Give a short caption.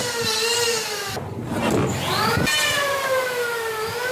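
Whine of an electric motor.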